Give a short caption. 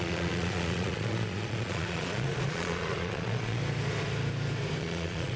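Small gasoline engine of a two-stage snow blower running steadily as it clears a driveway.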